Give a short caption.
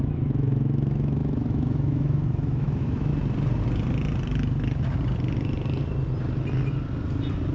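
City street traffic: a steady low engine rumble from vehicles, with indistinct voices of people in the background.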